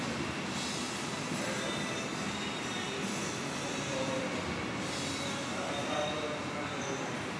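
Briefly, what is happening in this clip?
Steady, dense room noise inside a restaurant, with faint clatter and scattered short squeaky tones over it.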